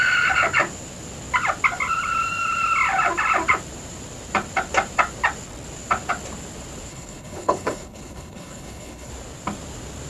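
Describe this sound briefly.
Chickens calling.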